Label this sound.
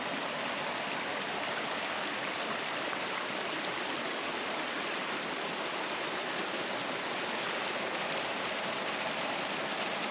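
rushing water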